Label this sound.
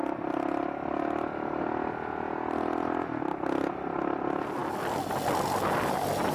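motorcycle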